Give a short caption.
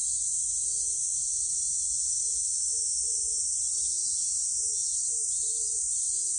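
Chorus of cicadas making a steady, high-pitched shrill drone that holds at one level throughout.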